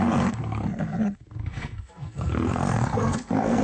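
Big cat roaring in two long, loud bouts, with a short break about one and a half seconds in.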